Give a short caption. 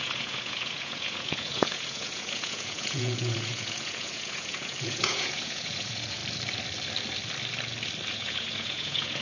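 Flour- and breadcrumb-coated chicken pieces deep-frying in a wok of hot oil: a steady sizzle. A few sharp clicks of metal tongs against the pan come through it.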